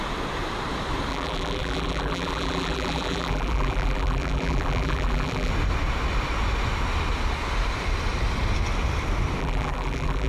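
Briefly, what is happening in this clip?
Ocean surf washing and foaming, with wind rumbling on the microphone.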